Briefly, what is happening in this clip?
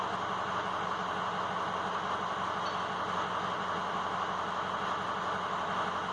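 Steady machine drone: an even hiss with a low hum underneath, unchanging throughout.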